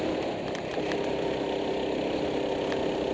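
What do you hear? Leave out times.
Go-kart engine running hard, heard from on board the kart.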